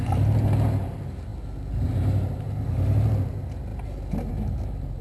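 The 1996 Jeep Grand Cherokee ZJ's 5.2-litre V8 revving up and easing off several times, working hard under load as the Jeep claws its way up a loose sand slope.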